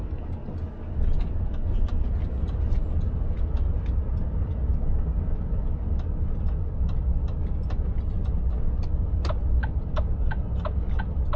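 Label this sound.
truck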